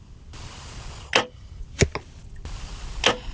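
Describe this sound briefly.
Three shots from a compound bow fitted with a basic shock-absorber stabilizer.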